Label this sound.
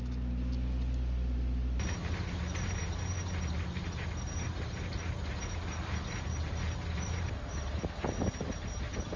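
school bus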